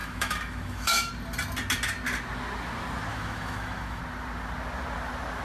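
Metal clinks and knocks from an aftermarket stainless muffler, the Blitz Nur-Spec, being fitted to the exhaust pipe joint under the car. A quick run of sharp clicks comes in the first two and a half seconds, the loudest about a second in, over a steady low hum.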